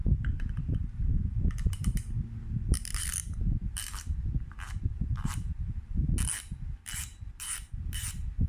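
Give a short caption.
Daiwa Saltiga Z6500H Dogfight spinning reel being cranked by hand, its gears turning with a steady low whir.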